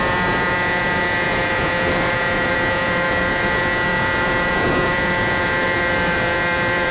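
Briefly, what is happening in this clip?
Model aircraft's motor and propeller, heard from a camera mounted on the plane in flight.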